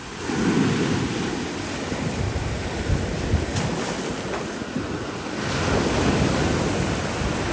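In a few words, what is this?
ocean waves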